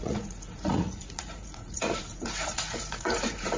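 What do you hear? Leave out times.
Wooden spatula stirring and scraping through a tempering of spices in oil in a non-stick kadai: a run of irregular knocks and scrapes.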